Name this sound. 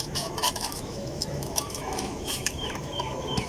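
knife cutting coconut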